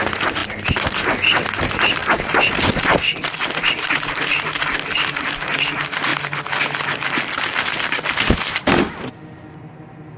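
Pen scratching hard and fast across notebook paper in dense, crackly strokes. It cuts off suddenly near the end, leaving a quiet low hum.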